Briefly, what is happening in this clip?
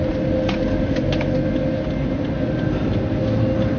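Toyota Prius driving along a road, heard from inside the cabin: a steady rumble of road and tyre noise with a constant hum and a few light clicks.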